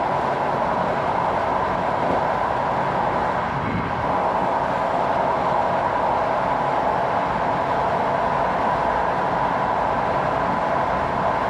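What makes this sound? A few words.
train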